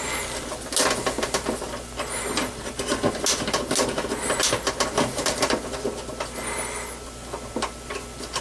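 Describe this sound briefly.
Hands handling the wiring harness and connectors in a dryer's control panel: scattered light clicks, ticks and wire rustling. Faint high chirps sound now and then in the background.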